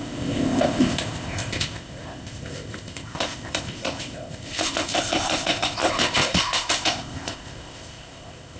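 Hammer tapping on bamboo: a few single knocks, then a fast, even run of about seven taps a second for some two seconds.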